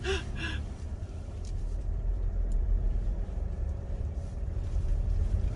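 Car engine and tyre rumble heard from inside the cabin while driving, a steady low rumble that gets louder about one and a half seconds in.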